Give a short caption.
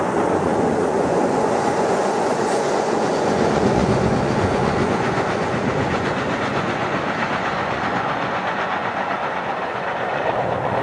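Distant Boeing 737-800's CFM56-7B jet engines at takeoff thrust during the takeoff roll.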